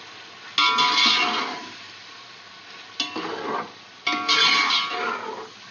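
Metal ladle stirring and scraping a metal pot of beef and yogurt being fried in oil (bhuna), over a sizzle. Three strokes ring briefly off the pot: about a second in, just after three seconds, and just after four.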